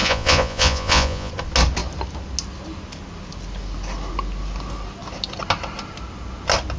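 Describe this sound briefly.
Irregular sharp metallic clicks and taps of screws and a screwdriver against an LCD monitor's sheet-metal chassis as it is screwed back together.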